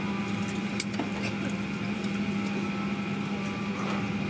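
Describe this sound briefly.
Steady cabin hum inside a parked airliner waiting to depart, with a strong low drone and a few faint clicks.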